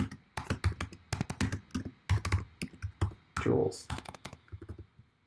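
Typing on a computer keyboard: a run of irregular keystrokes that stops about half a second before the end.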